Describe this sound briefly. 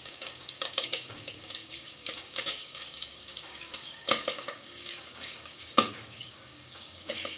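Cookware and utensils clinking and knocking, with irregular sharp clicks scattered through, some louder than others, over a faint steady hiss.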